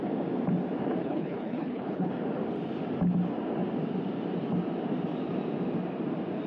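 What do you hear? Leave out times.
Bombardier R142 subway car running through a tunnel: a steady rumble of wheels on rail.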